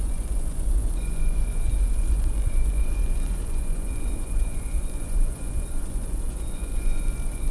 high-tension lines and cows - KODAMA document
Recording made by Hitoshi Kojo during KODAMA residency at La Pommerie
france, 12 September 2009, ~12:00